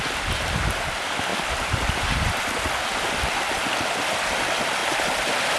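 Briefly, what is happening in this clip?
Steady rushing of running water, growing steadily louder.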